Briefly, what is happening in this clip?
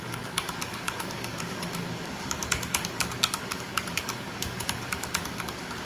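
Typing on a Dareu A87 Swallow mechanical keyboard with Cherry MX Brown switches and PBT keycaps: a steady stream of key clacks with a few quick flurries. The Brown switches are tactile but not clicky, so there is no sharp switch click, only the keycaps bottoming out.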